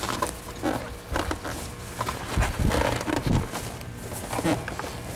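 Scattered clicks and knocks from hands working on a car's plastic air cleaner box and intake tubing, closing it up after an air filter change, with two heavier thumps about halfway through and a sharp click near the end.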